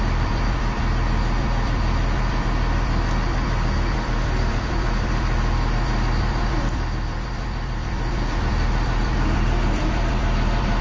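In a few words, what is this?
train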